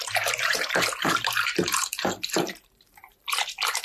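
Small hand wire whisk beating water in a plastic ebru tray to dissolve methyl cellulose thickener powder: quick sloshing strokes that break off about three seconds in, then a few more near the end.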